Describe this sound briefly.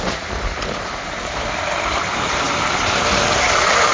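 Lorries and cars driving past close by one after another, engines and tyres rising and fading with each pass.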